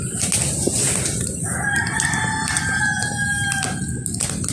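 A rooster crowing once, a single long call lasting about two and a half seconds, starting nearly two seconds in. Scattered sharp clicks are heard throughout.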